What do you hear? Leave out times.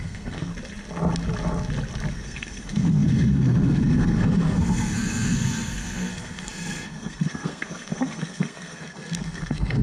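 Scuba diver breathing through a regulator, recorded underwater through a camera housing.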